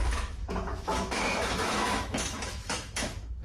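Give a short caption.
A wooden 2x4 fold-up stand frame being swung up and stowed against the ceiling: irregular knocks, clunks and scrapes of lumber being handled, with louder knocks now and then.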